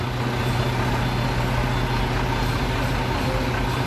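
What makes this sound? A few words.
truck engine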